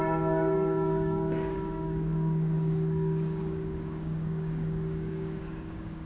Wittmund, Deutschland - Bells of Wittmund / Glocken in Wittmund
Wittmund, Glocken, Kirche, Kirchenglocken, Ostfriesland, Niedersachsen, Deutschland, Europa, 14:00 Uhr, bells, church, church bells, East Frisia, Lower Saxony, Germany, Europe, 12:00 am